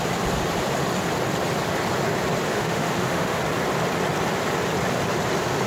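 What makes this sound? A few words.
river rapids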